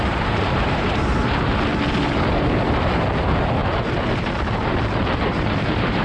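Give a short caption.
Heavy wind buffeting on the action-camera microphone at about 85–90 km/h, with a Yamaha Exciter's single-cylinder four-stroke engine running steadily underneath.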